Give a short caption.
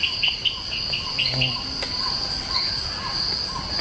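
Steady high-pitched trilling of insects.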